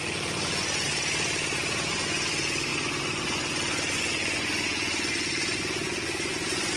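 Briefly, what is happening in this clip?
Rice milling machine, a combined cleaner, husker and mill, running steadily: a constant low hum with an even hiss over it as grain passes through.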